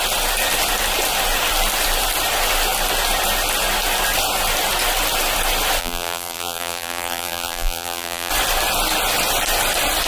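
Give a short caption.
Tap water running steadily from a bathroom faucet into a sink basin.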